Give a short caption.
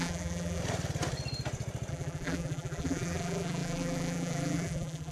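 Small step-through motorbike's single-cylinder engine pulling uphill, its revs dropping sharply several times.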